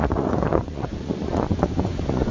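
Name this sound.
wind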